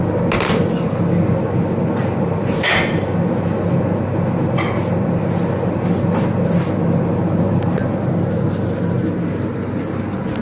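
A few short knocks and clatters of things being handled, the loudest about three seconds in, over a steady low hum.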